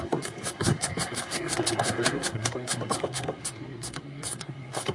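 Small socket ratchet clicking steadily, about five clicks a second, as it turns the screw of a hose clamp to tighten it on a coolant hose.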